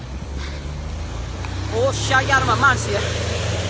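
A motor vehicle's engine running close by in street traffic as a low, steady hum that grows slightly louder. A woman's voice speaks briefly about halfway through.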